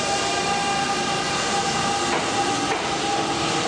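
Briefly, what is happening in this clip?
Kintetsu 1026-series electric train standing at the platform, its onboard equipment humming.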